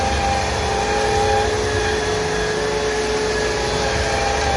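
ILIFE W90 wet/dry hard-floor vacuum running steadily while being pushed across a wet wooden floor: an even motor hum and whine with a few steady tones over a rushing noise.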